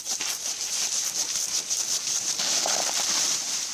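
Bolo knife chopping into a banana trunk, a string of soft irregular hacks with dry banana leaves rustling. The hacks cluster more densely about three seconds in.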